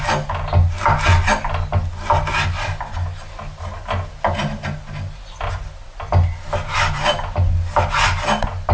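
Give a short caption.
Kitchen knife dicing pork belly on a wooden cutting board.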